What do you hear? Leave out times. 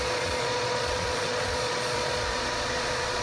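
Shop vacuum used for dust extraction on a table saw, running steadily with a constant whine.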